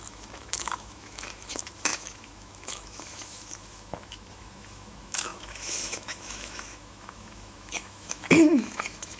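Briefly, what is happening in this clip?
A person chewing a mouthful of sushi roll close to the microphone, with many small wet clicks and light crunches.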